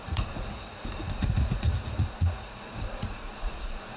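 Scattered light clicks and low, dull thumps: a sharp click about half a second in, then a cluster of soft thumps and ticks, the loudest about two and a half seconds in.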